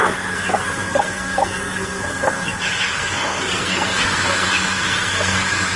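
Brahma hen clucking, a few short single clucks in the first couple of seconds, while chicks peep with quick, high, falling cheeps. A brief loud squawk right at the start.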